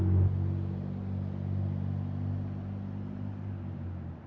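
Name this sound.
engine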